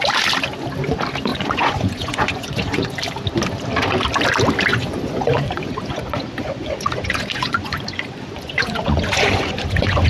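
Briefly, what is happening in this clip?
River water splashing and trickling as a rubber bucket trap is worked over the side of a wooden canoe. There are two longer bouts of splashing.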